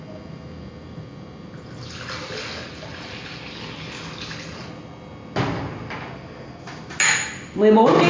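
Milk and yogurt-starter mixture pouring from a bowl into a plastic pitcher, a soft steady splashing, then a knock and a sharp clink of small glass jars near the end.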